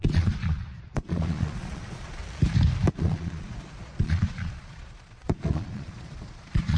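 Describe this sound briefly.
Aerial firework shells bursting one after another.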